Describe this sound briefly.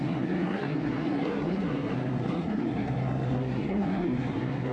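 A formation of military helicopters flying overhead: a loud, steady drone of rotors and turbine engines, with several low hums that shift a little in pitch.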